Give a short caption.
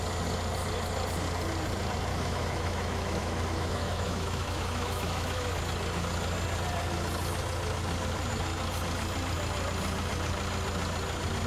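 Cessna 152's four-cylinder Lycoming engine and propeller running steadily, heard from inside the small cabin as the plane taxis.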